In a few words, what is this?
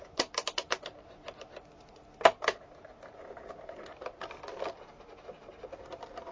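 LEGO bricks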